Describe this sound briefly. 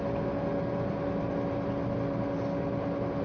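Scania single-decker bus with a Wright Solar body heard from inside the passenger saloon while running: steady engine and drivetrain noise with a whining tone whose pitch shifts a couple of times, and a few short knocks and rattles from the bodywork.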